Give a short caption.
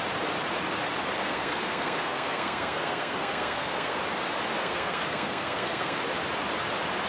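Waterfall and the rocky stream below it running: a steady, unbroken rush of falling water.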